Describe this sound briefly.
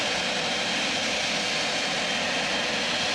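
Air France Boeing 777-300ER's GE90 jet engines running as the airliner rolls out on a wet runway.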